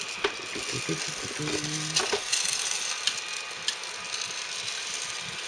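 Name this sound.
coffee roaster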